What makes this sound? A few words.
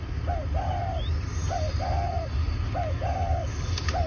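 dove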